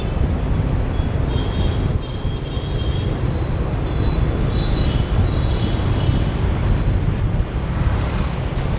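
Steady wind rumble on the microphone and road noise from riding through city traffic. Faint high-pitched tones come and go near the middle.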